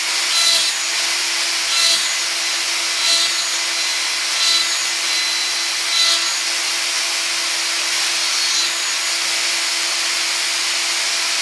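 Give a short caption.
Plunge router with a quarter-inch straight bit running.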